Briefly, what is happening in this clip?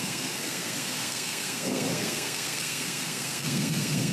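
Heavy rain falling steadily.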